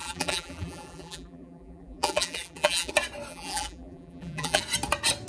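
Metal spoon scraping condensed milk out of an opened can and clinking against the tin, in three bouts of quick scrapes and taps.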